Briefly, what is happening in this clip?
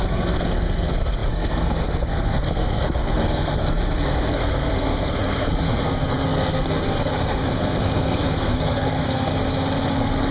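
Suzuki V-Strom motorcycle running at road speed: a steady engine note under a constant rushing noise.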